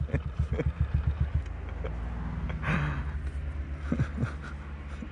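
A trail motorcycle's engine falls from a rev to a lumpy, pulsing run as the bike tips over on a dirt bank, then settles into a steady idle.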